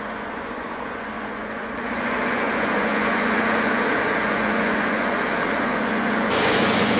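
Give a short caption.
Sound-equipped model EMD GP diesel locomotives working upgrade: a steady pulsing engine sound that grows louder as the train approaches.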